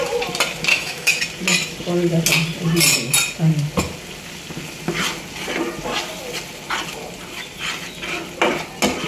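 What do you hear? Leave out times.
Steel spatula stirring a thick mustard, poppy seed and curd paste into fried masala in a frying pan: faint irregular scrapes and taps of metal on the pan.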